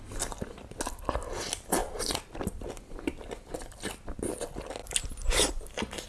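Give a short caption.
Close-miked eating of chicken in thick curry gravy by hand: chewing and biting heard as a dense, irregular run of short wet clicks.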